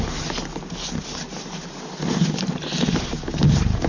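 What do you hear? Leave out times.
Hands rubbing conditioner into an old leather baseball glove close to the microphone: leather being rubbed and handled, with irregular dull thumps as the glove is moved and pressed on the table.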